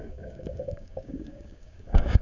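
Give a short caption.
Underwater sound picked up through an action-camera housing: a steady low rumble of moving water with scattered knocks and thuds.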